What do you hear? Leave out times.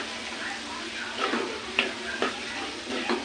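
Metal spoon stirring a tomato and onion masala sizzling in a frying pan, with a steady frying hiss and a few sharp clicks and scrapes of the spoon against the pan.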